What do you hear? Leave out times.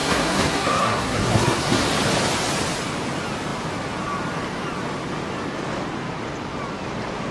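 Sea surf on a rocky shore.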